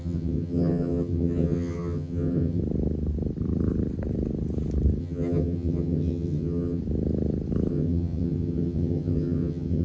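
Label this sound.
cat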